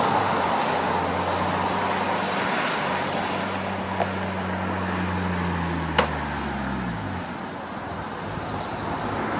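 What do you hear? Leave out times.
Two-bladed helicopter flying with an underslung load on a long line, its rotor and engine running steadily.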